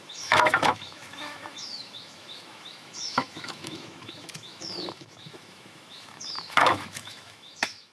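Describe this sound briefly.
A machete chopping into wooden stakes.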